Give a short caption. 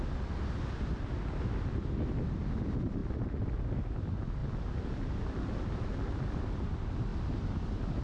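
Wind buffeting the microphone in a steady low rumble, over the rush of choppy open-sea waves.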